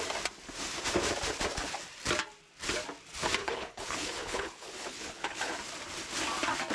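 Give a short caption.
Plastic rubbish bags rustling and crinkling as they are dragged out and handled, with scattered knocks and clunks of rubbish shifting inside the dumpster.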